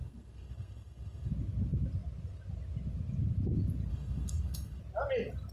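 Low rumble of wind buffeting the microphone, with a short falling voice-like call near the end and a few faint clicks just before it.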